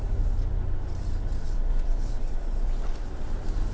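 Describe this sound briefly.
Motorhome engine and road noise heard from inside the cab, a steady low rumble as it rolls slowly along the campsite road.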